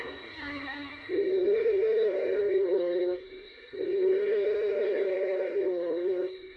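Steam whistle sound from a Bachmann G-scale Shay locomotive's DCC sound decoder, heard through the model's small speaker: two long chime-whistle blasts of several tones together, the first about one and a half seconds in and the second about four seconds in, each lasting over two seconds, after a lower, quieter tone at the start.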